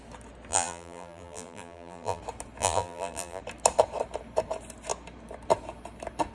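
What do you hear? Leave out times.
P-51 folding military can opener cutting around the lid of a steel food can: a long irregular run of sharp clicks and crunches, one for each short rocking stroke that punches the blade through the lid.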